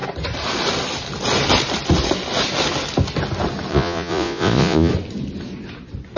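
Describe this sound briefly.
Unboxing handling noise: a cardboard box opened and a plastic-wrapped insulated water jug pulled out, with crinkling plastic wrap, cardboard scraping and scattered knocks and thumps.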